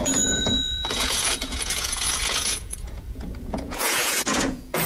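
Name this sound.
coins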